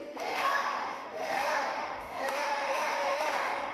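A group of children shouting and cheering together in a few loud phrases, each about a second long, for a birthday surprise.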